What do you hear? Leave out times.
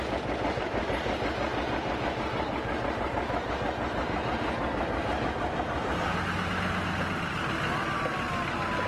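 Farm tractor engine running with a steady rhythmic beat as it tows a hay wagon slowly past.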